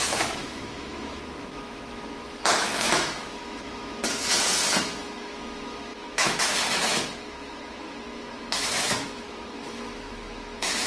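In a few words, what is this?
arc welder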